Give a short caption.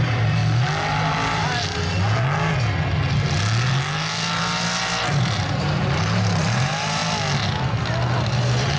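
Mega truck engines revving hard again and again, the pitch swinging up and down with each stab of the throttle.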